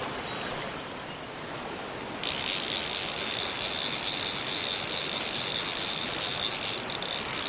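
A fly reel's click-and-pawl ratchet buzzing steadily from about two seconds in as line runs through it, over the rush of a mountain stream.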